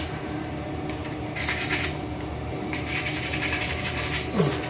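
Fingers scrubbing shampoo lather into a wet dog's long coat: soft, irregular wet rubbing in short spells. A brief low falling sound comes near the end.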